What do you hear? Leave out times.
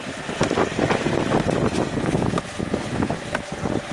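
Wind buffeting the microphone, with irregular knocks of a sledgehammer driving a wooden fence post into sandy ground.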